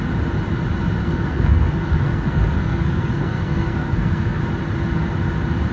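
Jet airliner cabin noise while taxiing after landing: a steady low rumble of the idling engines and rolling landing gear, with one brief louder bump a little under one and a half seconds in.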